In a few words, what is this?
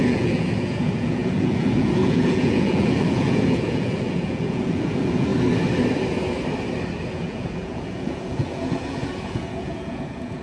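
train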